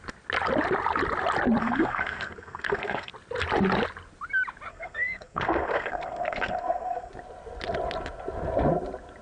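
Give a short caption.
Pool water splashing, sloshing and gurgling around a waterproof action camera as it dips in and out of the water, with irregular knocks and surges.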